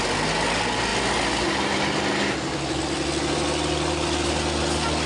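Demolition-derby school bus engines running under load, a steady low engine drone over a broad rumble, whose pitch shifts abruptly a couple of times.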